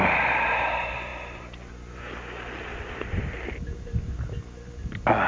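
Noisy slurping sips of milk with snow from an enamel mug held at the lips. There are two long sips in the first half and another, louder one starting near the end, over a faint steady low hum.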